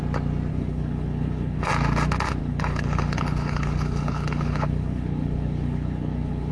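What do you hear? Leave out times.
Stick-welding arc crackling on steel pipe.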